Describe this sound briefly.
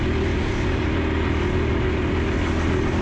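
Honda Super Cub C125's single-cylinder four-stroke engine and exhaust running steadily while riding, its note shifting in pitch a few times as the speed changes.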